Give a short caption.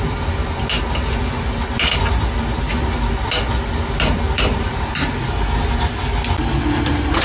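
Sharp clicking knocks against a stainless steel pressure-cooker pot as boiled potatoes are mashed in it by hand.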